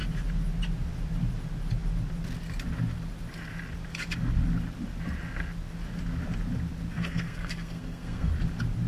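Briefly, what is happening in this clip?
Fishing boat's engine running steadily, a low hum, with a few sharp clicks and knocks on deck.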